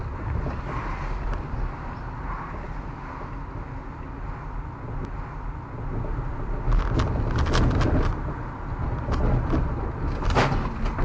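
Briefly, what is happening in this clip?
Car-interior road and engine rumble from a dashcam as the car drives slowly in traffic.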